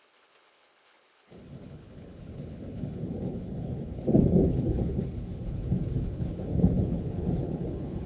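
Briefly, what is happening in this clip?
Low rolling rumble of thunder with rain.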